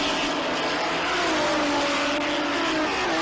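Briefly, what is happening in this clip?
A pack of touring-car racing engines running together at high revs. Several engine notes overlap, each rising and falling as the cars accelerate and change gear.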